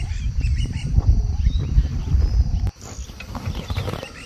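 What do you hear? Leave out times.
Outdoor ambience: short high chirping animal calls over a low steady rumble.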